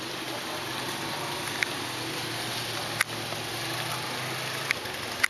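A motorcycle engine running steadily over street noise, broken by five short sharp clicks.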